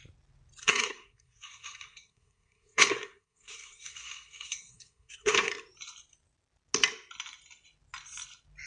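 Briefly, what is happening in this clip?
Oreo cookie wafers, cream scraped off, dropped by hand into an empty plastic blender jar.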